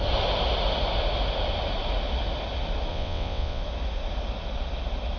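Airbus A320-232's IAE V2500 turbofan engines at high thrust on the takeoff roll: a continuous jet roar with a steady high whine, easing off slightly as the aircraft moves on.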